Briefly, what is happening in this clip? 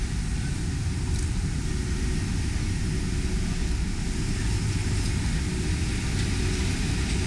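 Road traffic and a zipper truck (barrier transfer machine) moving along the bridge, heard as a steady low rumble.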